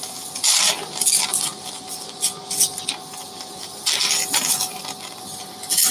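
Surgical instruments at a bleeding wound during a dog's nasal planectomy, making short hissing sputters about five times over a faint steady hum.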